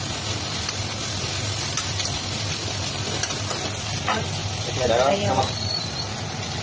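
Sliced vegetables (cabbage, carrot, onion and capsicum) stir-frying in hot oil in a kadhai, with a steady sizzle. A metal spatula scrapes and clicks against the pan now and then.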